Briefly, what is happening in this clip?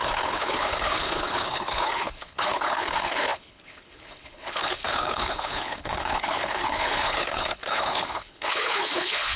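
Steel ice auger blades cutting and grinding through lake ice, widening a fishing hole.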